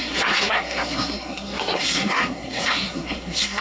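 Sheets of paper rustling and being shuffled by hand, a rapid, irregular string of short crinkles, over a steady low room hum.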